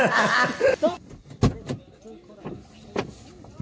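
Men talking, then a sharp knock about one and a half seconds in, followed by a few lighter clicks and knocks inside a car cabin, as a passenger climbs into the front seat.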